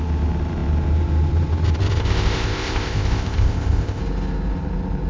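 City street traffic: a steady low rumble, with the hiss of a vehicle passing, rising about two seconds in and fading away a couple of seconds later.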